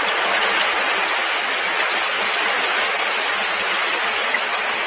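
Heavy rain falling, a steady even hiss of water.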